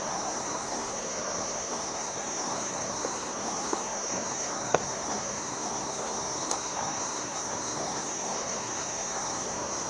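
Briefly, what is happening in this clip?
Insects droning steadily in a high, unbroken tone over the low rush of stream water.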